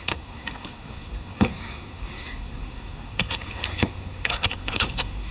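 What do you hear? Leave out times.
Irregular sharp clicks and small metallic taps as a T-shaped chainsaw wrench and the plastic side cover of a new petrol chainsaw are handled, while the cover is taken off its two nuts.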